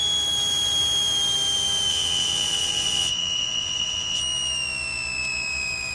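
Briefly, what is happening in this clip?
Cessna 182 cockpit audio heard through the headset intercom feed: a steady high whine that steps down slowly in pitch a few times, over a low engine drone.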